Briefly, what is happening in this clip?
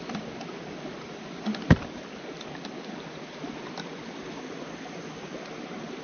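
Mountain stream rushing steadily.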